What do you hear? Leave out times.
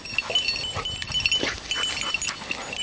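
A small bell jingles almost without a break as a hunting dog moves through the cover. Irregular rustling and crackling of dry grass and brush runs alongside it.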